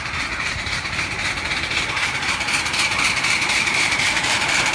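Passenger-hauling miniature steam locomotive running along the raised track, getting steadily louder as it approaches, with a steady high-pitched tone over its running noise.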